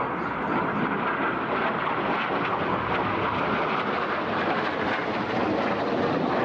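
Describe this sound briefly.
BAE Hawk T1 jet flying low overhead.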